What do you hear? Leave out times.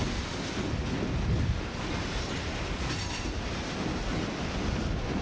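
Freight cars rolling past close by: steady rumble and clatter of steel wheels on the rails from a string of covered hopper cars, while a train of autorack cars crosses the bridge overhead.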